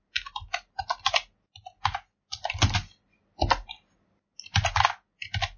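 Computer keyboard keys clicking in short, irregular clusters with brief pauses between them, as blocks of text are copy-pasted into a code editor.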